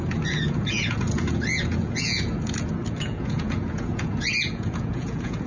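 Cockatiel giving short chirps, about six spread over a few seconds, with faint clicks as its beak works a leaf. A steady low hum runs underneath.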